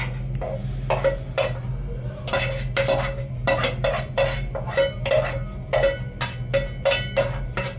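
Metal clinks and knocks as pineapple pieces and juice are shaken and tapped out of an opened tin can into a metal cooking pot: a quick, irregular string of strikes, two to three a second, each with a short metallic ring.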